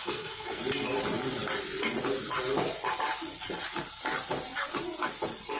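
Ivy gourd and tomatoes sizzling in hot oil in a metal pot while a metal spoon stirs them, with repeated sharp scrapes and clinks of the spoon against the pot over a steady frying hiss.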